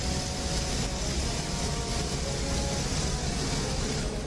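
Automatic car wash running, heard from inside the car's cabin: a loud, steady rumble from the machine as it works over the car.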